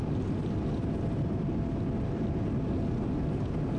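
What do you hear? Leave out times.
Boeing 787-9's GEnx turbofan engines at takeoff thrust, heard from the passenger cabin as a loud, steady roar and rumble during the takeoff roll.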